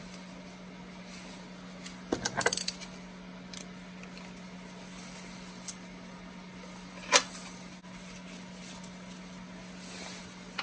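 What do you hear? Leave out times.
Hand socket ratchet clicking in quick runs as the intake manifold's 12 mm bolts are run back in, with a few separate clicks of metal on metal. A steady low hum runs underneath.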